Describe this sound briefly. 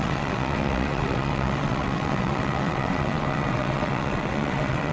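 Ottawa LRT Alstom Citadis Spirit light rail train rumbling on the far track.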